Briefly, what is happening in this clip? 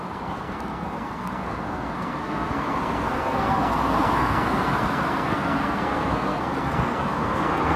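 Road traffic noise.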